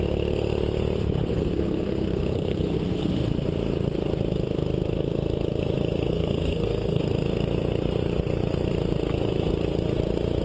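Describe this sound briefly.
Go-kart engine at high revs, heard close up from the kart itself.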